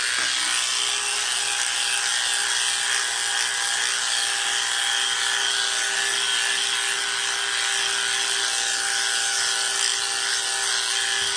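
Electric dog grooming clippers running with a steady hum while cutting through a Labradoodle's curly coat on the inside of the hind leg.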